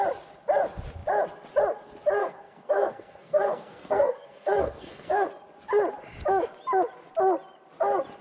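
Coonhound barking in a steady, even rhythm of about two loud barks a second, the repeated chop of a hound barking up a tree.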